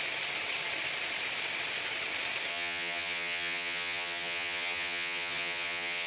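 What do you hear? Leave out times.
Steady, unbroken din inside a broiler house: a high hiss from thousands of chicks peeping together, mixed with the running of the ventilation system.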